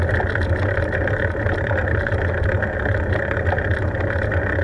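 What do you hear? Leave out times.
Steady riding noise of a bicycle rolling along an asphalt road.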